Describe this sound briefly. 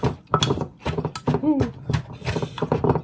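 Wooden pestle knocking rapidly and irregularly in a wooden mortar as papaya salad is pounded and turned over with a spoon.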